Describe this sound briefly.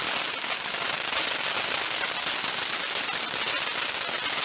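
Chinook fireworks cake firing.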